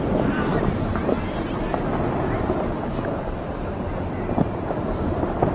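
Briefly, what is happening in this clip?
Steady rushing noise of a snow tube being pulled up a tubing-hill tow rope: the tube sliding over groomed snow and wind on the microphone, with faint distant voices of people on the hill.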